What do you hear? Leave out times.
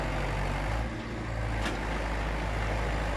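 David Brown 1390 tractor's diesel engine running steadily as it takes the strain on a tow chain, with a few sharp clicks.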